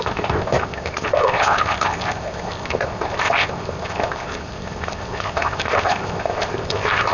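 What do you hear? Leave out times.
Small sea waves lapping at the shore, with irregular splashes and trickling water.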